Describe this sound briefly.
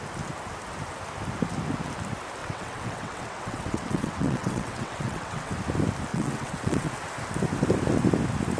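Wind blowing on the microphone.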